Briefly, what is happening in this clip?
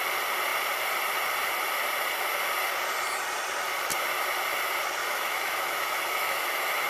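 Steady hiss with faint steady high tones and no distinct events: background noise at the workbench.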